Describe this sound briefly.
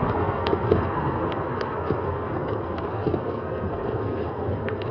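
Ride noise from a bicycle-mounted camera: tyres hissing on a wet cycle lane and air rushing past, with scattered sharp clicks and knocks from the mount over bumps.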